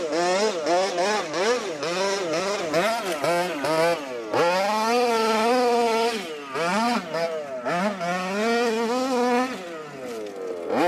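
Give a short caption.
HPI Baja 5T 1:5-scale RC car's 26 cc two-stroke gasoline engine, fitted with a Jet-Pro tuned pipe, revving up and down over and over as the car is driven hard. It falls back to a lower idle several times.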